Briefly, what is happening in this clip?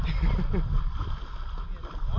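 Wading in boots through river water against the current.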